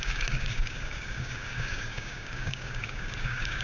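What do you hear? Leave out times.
Mountain bike descending a rough dirt forest trail: rattling and scattered sharp clicks and knocks from the bike over rocks and roots, with low wind rumble on a helmet camera's microphone.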